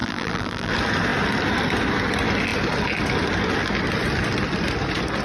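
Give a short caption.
Model train running along its track.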